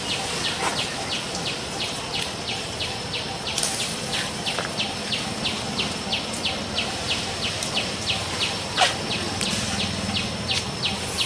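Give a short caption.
Insects calling outdoors: a rapid, even pulsing chirr that runs on over a steady background hiss.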